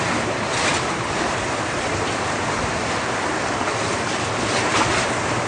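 Sea surf washing on the shore, a steady hiss of water with a wave breaking about half a second in and another near the end.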